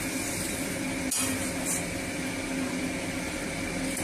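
Metal spatula stirring a thick curry as it simmers and sizzles in an aluminium kadai, with one sharp scrape against the pan about one and a half seconds in and a lighter one soon after. A steady low hum runs underneath.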